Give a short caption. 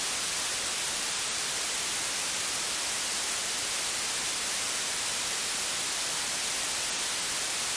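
Steady FM receiver hiss from an RTL-SDR tuned to the D-Star-ONE Sparrow CubeSat's 435.7 MHz downlink.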